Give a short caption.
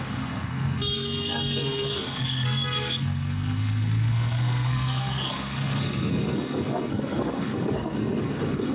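Roadside traffic noise with people talking.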